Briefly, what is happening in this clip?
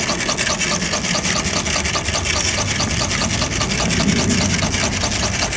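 Burnac Vulcan live-steam model engine with a copper vertical boiler running steadily at speed, giving a fast, even beat.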